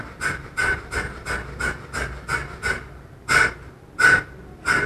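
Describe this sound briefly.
Kapalbhati pranayama: short, forceful exhalations puffed out through the nose.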